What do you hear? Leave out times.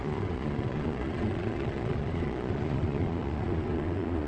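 Steady low rumbling background noise of a large supermarket hall, with no distinct events.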